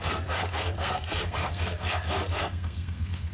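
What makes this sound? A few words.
handsaw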